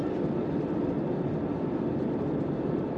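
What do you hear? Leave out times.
Steady cabin noise of an Airbus A319 in flight: engine and airflow noise, heard from a window seat over the wing.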